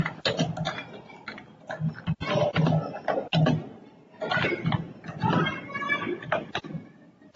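Computer keyboard typing in short, irregular bursts of key clicks.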